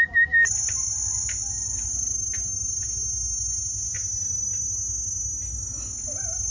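A caged myna gives four quick, loud, ringing calls, then a steady high-pitched insect drone takes over with a few faint chirps scattered through it.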